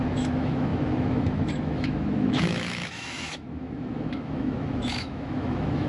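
Right-angle impact wrench loosening a front brake bolt: the motor whirs steadily, then hammers loudly for about a second around two and a half seconds in and briefly again later.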